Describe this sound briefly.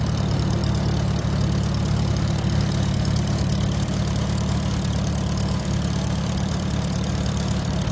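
1951 McCormick-Deering W-4 tractor's four-cylinder engine idling steadily.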